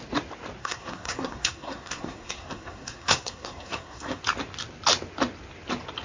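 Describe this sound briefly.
Close-miked eating: a person chewing and biting mouthfuls of rice, chicken gizzard and liver curry and raw salad, with many irregular wet mouth clicks and crunches.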